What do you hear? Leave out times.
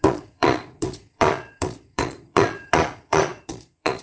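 Stone pestle pounding in a stone mortar, crushing a soft yellow ingredient to a mash.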